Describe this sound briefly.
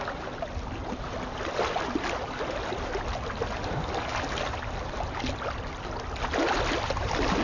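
Aquarium water bubbling and splashing from air-driven sponge filters and an air stone.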